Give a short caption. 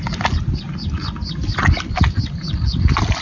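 A hand digging into the wet mud of a crab hole, with several sharp squelches as it is pulled and pushed through the mud.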